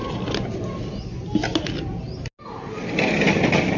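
A few sharp knife clicks against a small plate as green chillies are cut. After a break, a cloth flag flaps in the wind, with birds chirping.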